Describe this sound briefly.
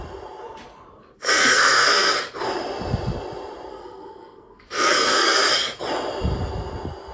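A man's deep, forceful breaths through the mouth in a steady rhythm.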